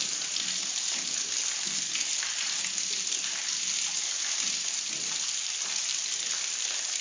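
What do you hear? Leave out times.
Water running and dripping down cave rock: a steady splashing hiss with scattered drip sounds throughout.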